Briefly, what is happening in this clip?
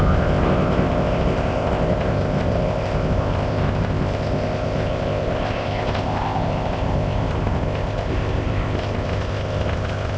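Go-kart engine running at racing speed, its pitch rising and falling steadily with the revs through the corners.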